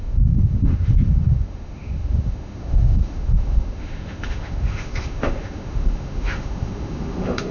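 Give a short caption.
Hands working bonsai wire and tools around the twigs.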